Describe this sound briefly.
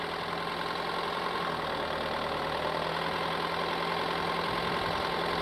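GAZ Sobol 4x4 van's engine running steadily as the van crawls through deep snow toward the camera, growing louder as it comes closer.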